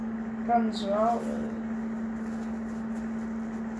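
A steady, single-pitched low hum, with a brief spoken word about a second in.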